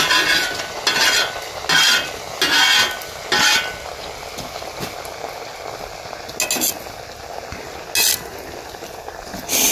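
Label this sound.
cooking pot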